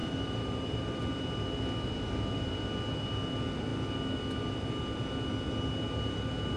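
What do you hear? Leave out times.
Cabin noise of an SAS CRJ700 on its takeoff roll and lift-off: the rear-mounted GE CF34 turbofans at takeoff thrust give a loud, steady rush with a high fan whine.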